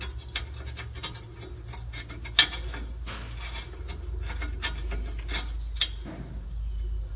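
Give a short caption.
Small metal parts clinking and scraping as U-bolt nuts are fitted by hand onto a Safe-T-Plus steering stabilizer bracket at the tie rod.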